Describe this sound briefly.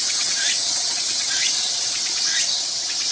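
A steady outdoor chorus of insects, high and continuous.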